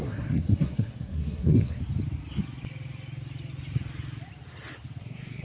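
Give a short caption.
Birds chirping in short high calls throughout, over irregular low thumps and rumbles.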